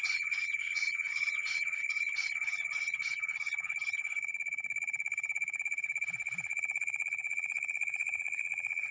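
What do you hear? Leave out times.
Bush quail call played as a hunting lure.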